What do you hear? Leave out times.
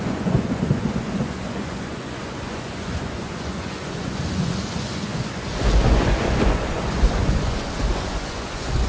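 Thunderstorm: steady heavy rain with long rolls of thunder.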